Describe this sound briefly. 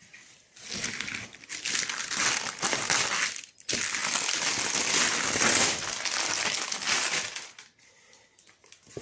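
Clear plastic wrap around a cardboard box being cut and pulled off, crinkling and tearing in irregular bursts.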